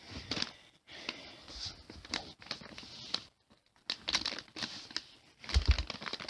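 Foil blind-bag packet crinkling and tearing as it is handled and ripped open, in irregular bursts with short pauses, loudest near the end. A low bump about five and a half seconds in.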